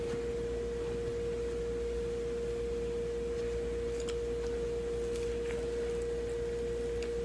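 A steady, faint pure tone just under 500 Hz, like an electrical whine in the recording. A few faint soft clicks in the second half come from the sandwich being handled and bitten.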